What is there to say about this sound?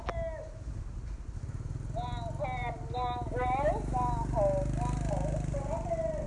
Speech > Solo speech
Man sell food say 'Rau thơm, rau rỗ, rau thương, ... cô bác ơi'. Record use iPhone 7 Plus smart phone 2025.11.21 07:35